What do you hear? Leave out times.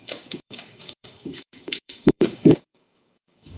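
Hands handling a phone, cleaning wipe and clear plastic camera-protector tray.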